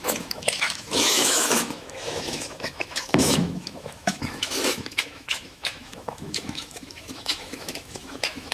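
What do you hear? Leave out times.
Close-up eating sounds.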